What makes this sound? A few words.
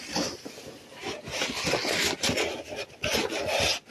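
paper bag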